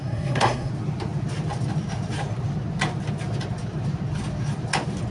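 Three sharp plastic clicks and taps from a power-switch cable and its connector being handled and fitted inside a desktop PC case, the loudest about half a second in, over a steady low hum.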